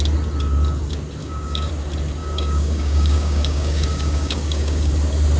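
A vehicle's reversing alarm beeping in short even beeps, about one a second, over a steady low engine drone, with faint clicks. The beeps stop near the end.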